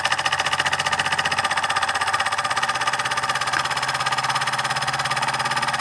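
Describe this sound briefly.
Small toy oscillating steam engine getting up speed.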